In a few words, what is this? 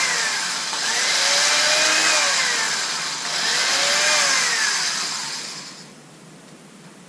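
electric fabric cutter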